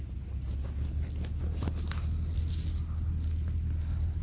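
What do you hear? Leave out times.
A knife cutting a wild mushroom free at ground level among dry grass: soft crunching, tearing and scraping.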